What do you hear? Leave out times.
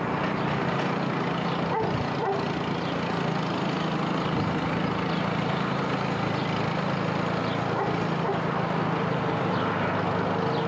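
A small farm tractor's engine running steadily as it tills soil with a rear-mounted rotary tiller.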